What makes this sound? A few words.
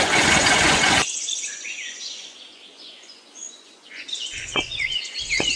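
birds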